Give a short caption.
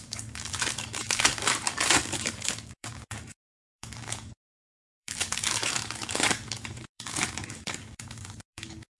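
Foil Panini Select trading-card packs being torn open and crinkled by hand: an irregular run of ripping and crackling, broken by many brief dead-silent gaps.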